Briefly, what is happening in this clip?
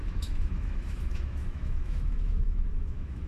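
Steady low rumble of a Scania OmniLink city bus heard from inside while it drives, engine and road noise together, with a few short clicks and rattles.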